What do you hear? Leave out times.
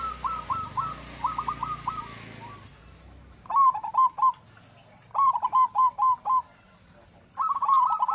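Zebra dove singing.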